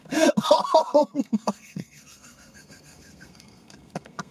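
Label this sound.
human voice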